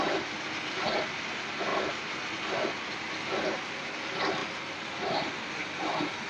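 Hydraulic boring machine running on a cast-iron gearbox housing: a steady hiss with a soft pulse repeating a little more than once a second.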